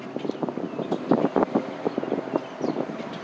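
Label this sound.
traffic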